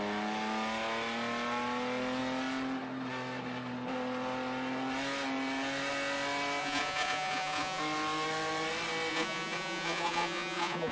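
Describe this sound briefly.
BMW E46 M3 race car's straight-six engine heard from inside the cockpit.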